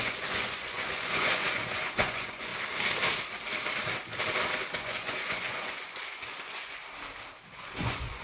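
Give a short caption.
White packing paper crumpled, folded and pressed down by hand over crockery in a carton: a continuous crackling rustle of crinkles.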